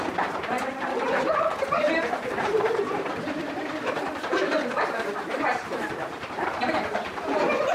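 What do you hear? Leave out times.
Young children's voices mixed with the quick patter of small feet running on a wooden floor, the sound echoing in a large hall.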